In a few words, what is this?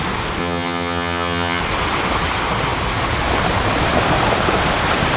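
ocean waves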